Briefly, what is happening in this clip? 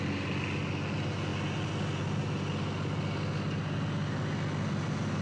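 Heavy diesel engines of earthmoving machinery, a large wheel loader working close by among dump trucks, running steadily.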